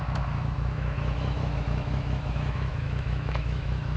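Honda Hornet motorcycle idling steadily, heard from the rider's seat, with the Yamaha MT-09 running close by. Two light clicks, about half a second in and near the end.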